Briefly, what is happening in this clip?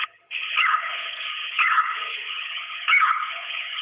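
Female grey francolin calls: rapidly repeated high notes in a loud, hissy recording. The calling stops abruptly several times.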